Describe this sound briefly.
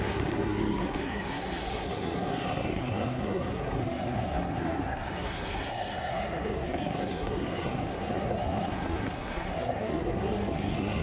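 Go-kart motor heard from the driver's seat while lapping an indoor track.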